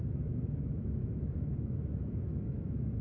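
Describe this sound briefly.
Steady low cabin drone of an Airbus A330-900neo in the climb after takeoff: its Rolls-Royce Trent 7000 engines and the rushing air, heard from a window seat inside the cabin.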